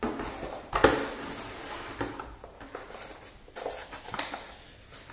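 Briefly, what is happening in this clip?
Cardboard packaging being handled: an inner cardboard tray is slid up out of a carton.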